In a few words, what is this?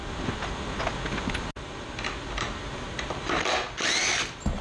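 drill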